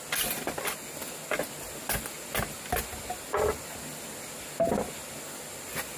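Irregular short knocks and taps, roughly one every half-second to second, with a brief clattering cluster about five seconds in.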